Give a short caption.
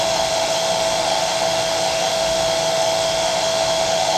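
Hand-held electric hair dryer running steadily: a constant rush of blown air with a steady whine that does not change.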